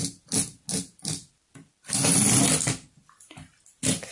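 Lego Technic toy vehicle pushed along a wooden tabletop: several quick back-and-forth strokes, then a longer run of about a second, its wheels rolling and plastic parts rattling on the wood.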